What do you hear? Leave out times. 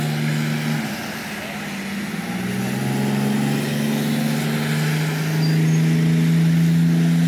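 A fire truck's diesel engine pulling away under load, its pitch climbing and dropping back in steps as the automatic transmission shifts.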